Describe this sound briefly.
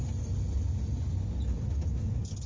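Diesel engine of a DR class 231 locomotive running with a steady low drone, heard from inside the cab as the locomotive rolls slowly over the tracks.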